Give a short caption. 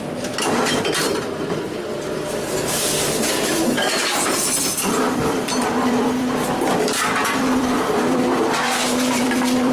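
Glass bottles clinking, clattering and breaking inside Tomra reverse vending machines, in irregular bursts over a steady machine hum.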